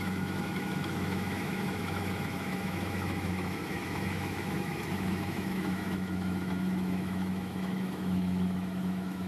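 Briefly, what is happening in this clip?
Kubota DC70 rice combine harvester running under load while it cuts and threshes.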